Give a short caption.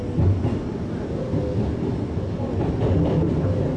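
Sanyo Electric Railway electric train running, heard from inside the driver's cab.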